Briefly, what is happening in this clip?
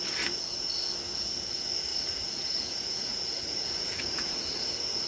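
Crickets chirping in a steady high-pitched chorus.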